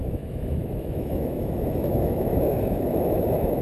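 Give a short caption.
Wind rushing over the camera microphone during a tandem paraglider flight: a steady, loud, low rumbling buffet from the airflow.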